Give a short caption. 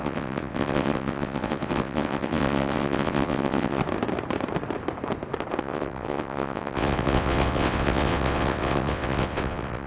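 A fireworks barrage: a dense, continuous stream of rapid cracks and pops.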